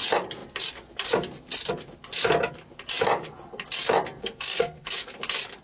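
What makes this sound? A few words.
ratchet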